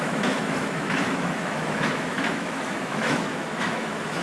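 Small kiddie-ride train rolling along its track, its wheels clicking over the rail joints about twice a second over a steady running noise.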